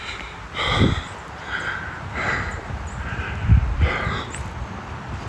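Heavy breathing of a person walking, close to the microphone: a breath about every second or so, with low thumps under the stronger exhales.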